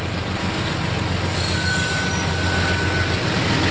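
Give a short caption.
CFCL Australia EL class diesel-electric locomotives hauling a coal train approach and pass, their engines running with a steady low hum that grows louder.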